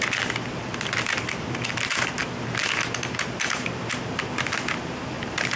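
A 3x3 Rubik's cube being turned by hand through an algorithm: quick plastic clicks and clacks of the layers rotating, in irregular runs.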